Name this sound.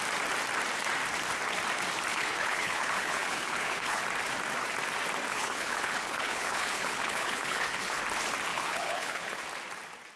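applause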